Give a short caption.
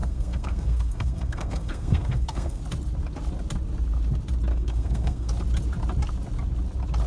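Vehicle running along a rough dirt forest track: a steady low engine rumble with constant irregular rattling and knocking from the bumps.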